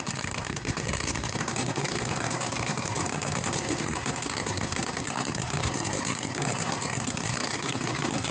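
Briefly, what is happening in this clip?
Supercharged nitro-burning funny car engine running steadily at low speed.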